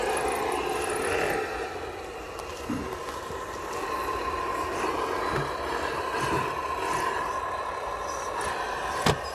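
Radio-controlled scale crawler driving slowly over logs and leaf litter: its electric motor and gearbox give a steady whine under the crunch of the tyres and body on wood. There is one sharp click about nine seconds in.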